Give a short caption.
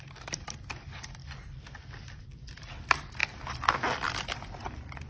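Cardboard and plastic toy packaging rustling and crinkling as it is handled and pulled apart, with scattered light clicks.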